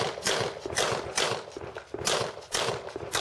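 Rapid handgun shots: four about half a second apart, a short pause, then three more at the same pace.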